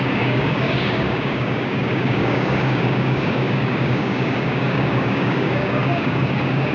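New York City Subway IRT trains moving along the platform: a steady, loud rumble of steel wheels on the track, with a faint rising whine near the end.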